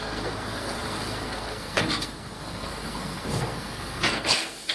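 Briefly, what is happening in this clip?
Diesel engine of a Hitachi amphibious excavator running steadily.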